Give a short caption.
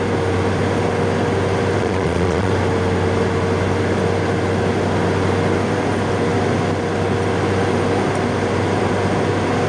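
John Deere 7800 tractor's six-cylinder turbo diesel running steadily at working revs, heard from inside the cab.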